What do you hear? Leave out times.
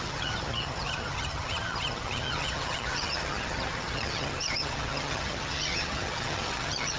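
Birds calling at the water's edge.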